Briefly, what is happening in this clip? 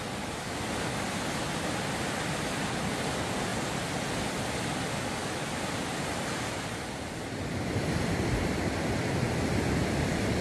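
River rapids rushing over rocks: a steady, loud rush of water that dips briefly a couple of times.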